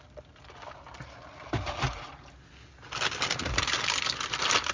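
Packaging crinkling as it is handled, loud and dense for about two seconds starting about three seconds in, after a couple of dull thumps.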